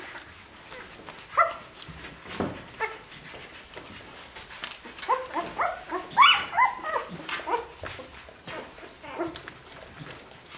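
Week-old Australian Kelpie puppies squeaking and whining in short high calls, a few scattered at first, then a quick run of squeals about five to seven seconds in, with soft rustling of bedding between.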